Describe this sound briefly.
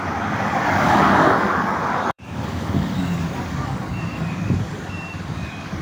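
A car drives past close by.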